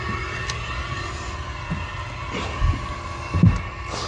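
Steady background hum with faint steady tones, and one brief low thump about three and a half seconds in.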